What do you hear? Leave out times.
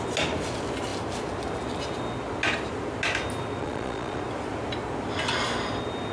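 Metal slotted spatula clicking and scraping against a glass baking dish as slices of set besan halwa are prised out.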